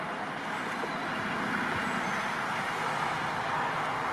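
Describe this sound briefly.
Steady rush of motorway traffic.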